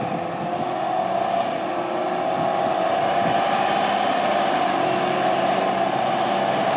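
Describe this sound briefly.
Diesel engine of a 2012 International TranStar 8600 day cab tractor running as the truck drives up, growing steadily louder as it comes closer. A whine rides on top and wavers slightly in pitch.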